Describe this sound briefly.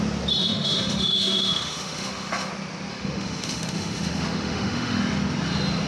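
Electric arc welding of tacks on steel gate-grill bars.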